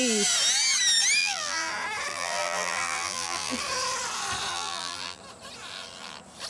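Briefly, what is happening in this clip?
A man's long "wee" call, falling in pitch, as he rides down a metal playground slide.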